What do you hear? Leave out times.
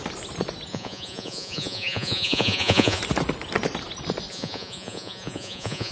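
Walking toy horse moving along, with a steady run of clip-clop hoofbeat clicks.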